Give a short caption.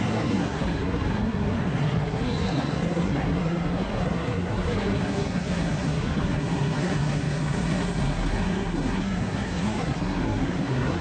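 Steady city street traffic: motorbike and car engines running and passing, heard as a continuous rumble.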